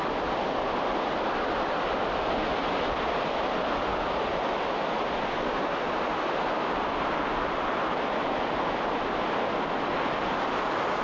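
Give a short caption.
Small waves breaking and washing in over a flat, shallow sandy shore: a steady surf hiss.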